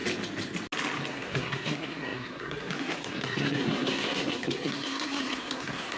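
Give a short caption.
Hornby OO gauge model of a Coronation-class steam locomotive running on a model railway layout. A steady electric motor hum with quick, irregular clicking of wheels over rail joints and points, swelling and easing as it goes, with a few sudden brief breaks.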